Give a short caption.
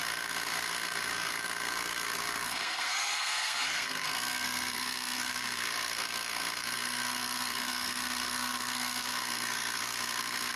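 Rotary hammer drilling into a concrete walkway slab, running steadily.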